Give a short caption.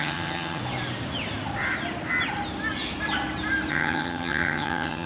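Outdoor bird chorus: many short chirps from several birds, with crows cawing among them.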